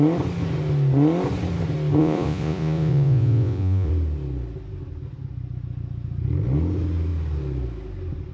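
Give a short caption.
Mitsubishi Lancer Evolution IX's turbocharged 4G63 inline-four engine revved through an ETS catback exhaust on the stock catalytic converter and downpipe.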